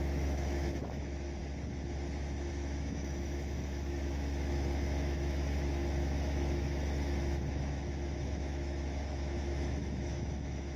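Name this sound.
crane engine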